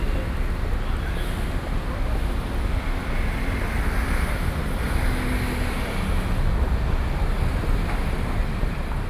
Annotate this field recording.
walking in the Street, Sony PCM D50 + Soundman OKM II